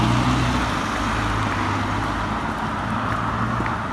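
An Audi sedan driving past and away, its low engine hum and tyre noise fading over about four seconds.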